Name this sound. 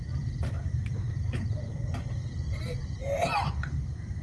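insects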